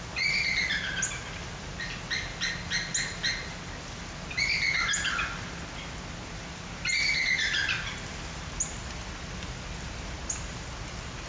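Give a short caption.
Bald eagles calling.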